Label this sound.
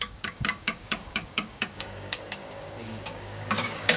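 whisking eggs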